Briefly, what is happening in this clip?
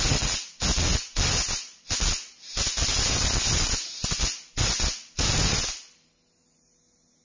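High-voltage plasma arc from a CRT monitor's flyback transformer at about 27 kV, arcing in a rapid series of loud bursts switched on and off.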